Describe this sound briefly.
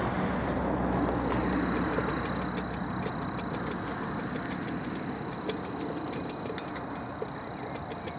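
Motorised anchor-traction machine running steadily as it crawls over loose, stony soil.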